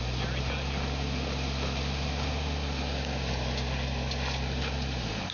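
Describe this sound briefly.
Hummer SUV's engine running at steady revs under load as it crawls over a rough dirt trail.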